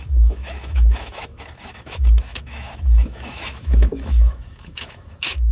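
Socket on a universal-joint extension scraping and rubbing against metal as it is worked onto a coil-pack bolt, with two sharp clicks about four and a half seconds in. Repeated dull low thumps, roughly one every half second to second, sit under it and are the loudest thing.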